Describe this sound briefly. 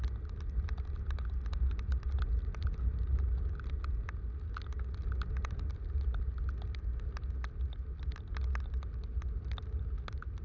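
Heavy rain, with many sharp drop hits close to the microphone over a steady deep rumble.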